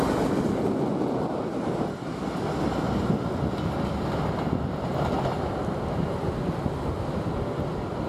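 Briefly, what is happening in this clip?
A consist of Norfolk Southern diesel locomotives running light, led by an SD70ACe, passes close by on curved track. The engines drone and the wheels rumble on the rail.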